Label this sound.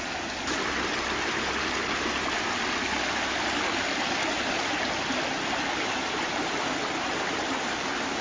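stream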